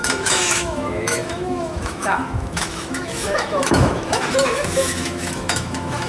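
Metal cooking utensils clinking and scraping against a cooking surface while rice is being cooked, with one loud knock about three and a half seconds in.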